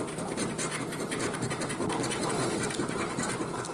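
A coin scraping the silver coating off a lottery scratch card in rapid, faint strokes.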